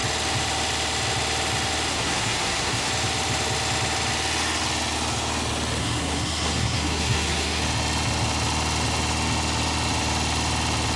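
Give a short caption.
Air-cooled VW flat-four, a 2110 cc stroker built on a 1600 case, running steadily under its own power during the break-in run for its new camshaft.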